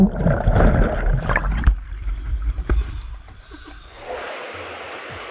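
Water sloshing and gurgling close to the microphone as a caver moves along a guide line through a flooded cave passage. About three and a half seconds in, this gives way to a steady hiss.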